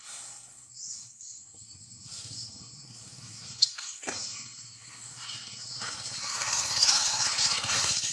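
Baby long-tailed macaque crying in a hoarse, raspy voice that swells louder about six and a half seconds in, with a couple of sharp clicks midway.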